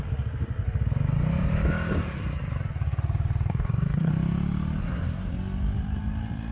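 Suzuki Raider 150 motorcycle's single-cylinder four-stroke engine pulling away and accelerating: the revs climb until about one and a half seconds in, drop at a gear change, then climb again and ease off as the bike rides away.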